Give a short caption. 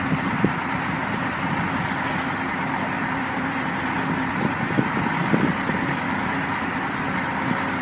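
Excavator diesel engines running steadily at a constant pitch.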